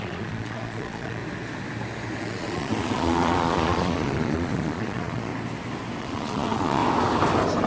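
Street traffic: two vehicles pass by, one about three seconds in and another about seven seconds in, each swelling and then fading.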